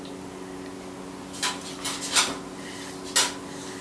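Steady low hum, with four short sharp clicks or scuffs in the second half, two of them close together.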